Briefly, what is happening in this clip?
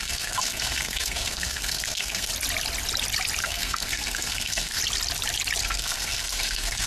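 Small forest stream flowing, a steady trickling and splashing.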